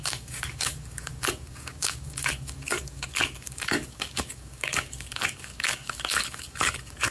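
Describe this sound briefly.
Slime being pulled and squeezed by hand, with a quick series of short wet pops and crackles.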